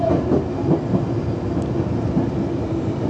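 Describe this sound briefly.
Tokyo Metro 03 series chopper-control train running, heard from inside the car above the floor: wheel and rail rumble with a steady hum.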